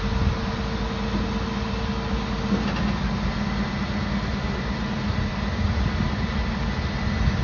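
Flatbed truck's engine running steadily to power its Fassi knuckle-boom crane as the crane swings a load. A steady mid-pitched tone in the rumble cuts off about two and a half seconds in.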